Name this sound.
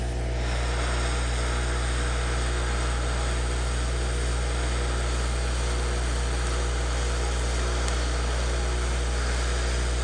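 hot air station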